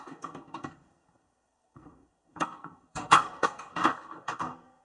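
A kitten eating wet food from a stainless steel bowl: quick, wet chewing and lapping clicks in two bursts. The second burst starts about two and a half seconds in and is the louder.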